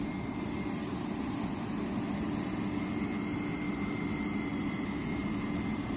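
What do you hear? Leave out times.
Volvo garbage truck's diesel engine revving up and down several times with low thumps.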